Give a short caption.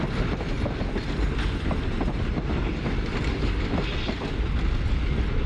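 Freight train of loaded ore cars rolling on the rails, a steady rumble with continual clicking and clatter of the wheels.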